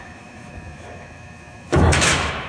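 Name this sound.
body fall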